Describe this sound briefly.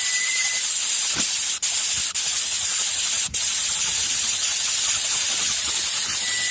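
A steady, high-pitched hiss.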